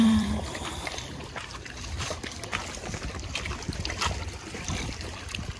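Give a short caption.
Small lake waves lapping and trickling among shoreline rocks, with scattered soft clicks and wind rumbling on the microphone. A short low hum opens it, the loudest moment.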